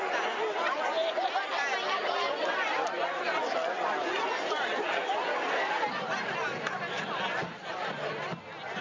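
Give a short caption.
A large crowd chattering: many voices talking over one another at once, with no single voice standing out.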